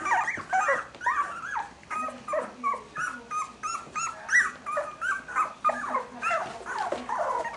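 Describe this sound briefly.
A litter of three-week-old Cavalier King Charles Spaniel puppies crying.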